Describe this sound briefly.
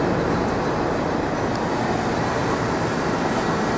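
New York City subway train running on elevated track, with a steady rumble of the cars and steel wheels squealing in several high pitches on a sharp curve.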